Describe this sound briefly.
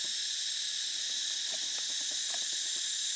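Steady forest insect chorus: an unbroken high-pitched shrill drone.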